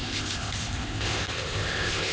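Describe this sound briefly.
Small Suzuki 4x4's engine revving up and down under load as it crawls up a steep dirt climb.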